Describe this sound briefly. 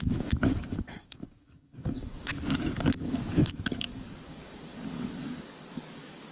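Brown trout thrashing in the hand, with a run of sharp slaps and knocks over low rumble from wind and handling on the camera microphone.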